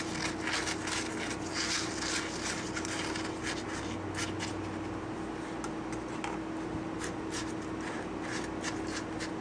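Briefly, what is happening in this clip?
Wooden skewer stirring sawdust into melted paraffin wax in a paper cup: soft, irregular scraping and rubbing, over a steady low hum.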